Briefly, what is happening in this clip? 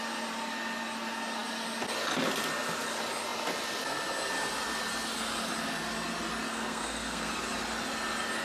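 Neatsvor X520 robot vacuum cleaner running: a steady motor hum with a high whine. Three brief knocks stand out along the way.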